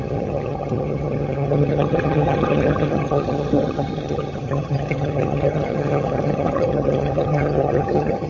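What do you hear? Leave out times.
Scuba diver breathing through a regulator underwater.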